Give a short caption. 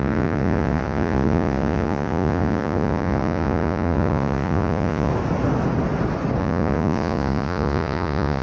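Consumer fireworks going off.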